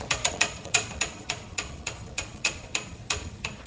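Metal lathe handle being cranked by hand, giving a series of sharp metallic clicks, about four or five a second and slightly uneven.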